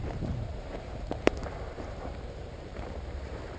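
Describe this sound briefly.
Footsteps of a person walking across a grassy field, under a steady low rumble.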